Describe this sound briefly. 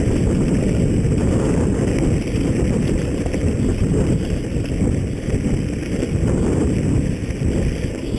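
Wind buffeting the microphone, loud and gusting, with scattered small knocks and rattles throughout.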